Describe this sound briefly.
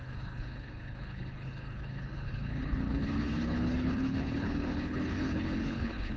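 Harley-Davidson Road King Special's Milwaukee-Eight 107 V-twin under way.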